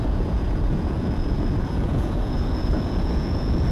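Steady wind rush and road rumble from a Triumph Tiger 800 XRx motorcycle cruising at highway speed, with wind buffeting the rider's microphone. A faint, thin high whine runs through it and breaks off briefly about two seconds in.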